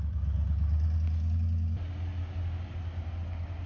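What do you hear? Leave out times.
Dodge Ramcharger's engine revving in repeated surges as the truck crawls over boulders, low and uneven.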